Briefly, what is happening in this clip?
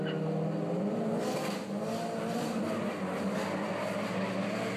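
Drag-racing car engines revving, their pitch rising and falling repeatedly.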